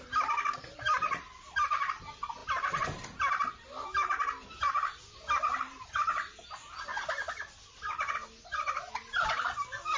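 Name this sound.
turkey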